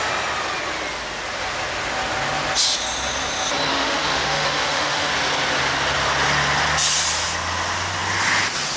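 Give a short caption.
Diesel engine of a Liebherr mobile crane truck running close by, its pitch rising and falling as it manoeuvres.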